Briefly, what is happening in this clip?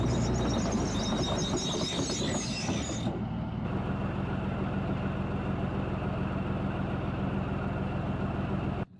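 Armoured tracked vehicle sounds in short cut clips.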